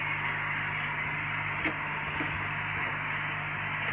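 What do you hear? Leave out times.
Automatic glass-bottle filling and capping machine running: a steady hum and buzz from its vibratory bowl feeders.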